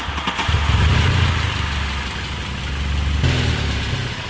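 Mark III Volkswagen Jetta's 2.0-litre ABA four-cylinder engine, run with no oil in it, catching from its start in the first second and then idling steadily, with no knock heard yet.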